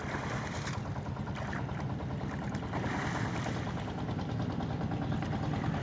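Water sloshing and wet water-hyacinth leaves rustling as plants are pulled from the shallows, with scattered short splashes. A steady low engine hum runs underneath.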